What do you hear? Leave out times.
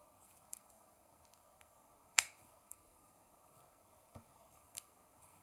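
Plastic K'nex rods and connectors clicking as they are snapped together and handled. A few sharp clicks are spread out.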